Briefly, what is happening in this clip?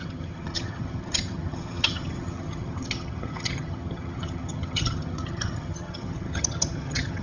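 Close-miked gum chewing.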